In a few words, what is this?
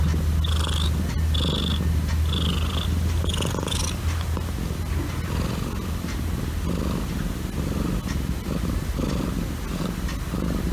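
cat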